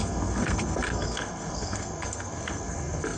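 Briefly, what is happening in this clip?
Footsteps going down wooden-deck stairs: a few irregular knocks and clicks.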